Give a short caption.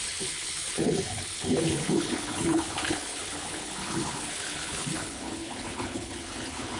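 A full kitchen sink draining through a newly repaired drain line.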